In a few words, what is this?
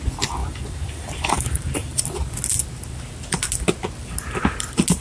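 clicks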